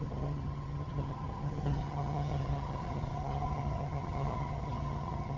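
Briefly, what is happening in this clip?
Elevated metro train running, heard from inside the carriage: a steady motor whine over wheel-on-rail rumble.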